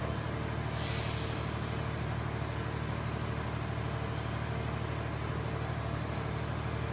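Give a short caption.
Portable car-shell baler's hydraulic power unit running steadily, a continuous low engine drone while the grab arm works.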